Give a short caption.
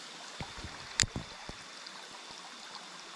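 Shallow, rocky pocket-water stream flowing with a steady rushing babble.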